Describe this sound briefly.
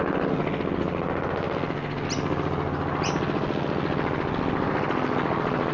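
Small DC motor and spinning rotor of a homemade marker-pen toy helicopter in flight.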